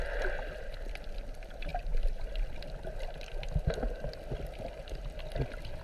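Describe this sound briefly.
Water gurgling and sloshing around a GoPro held underwater, muffled through the camera housing, with scattered knocks.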